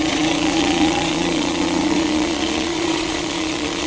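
Duromax 440cc 18 hp single-cylinder engine driving a 1975 MGB through its four-speed gearbox. It runs steadily under throttle as the car accelerates in gear.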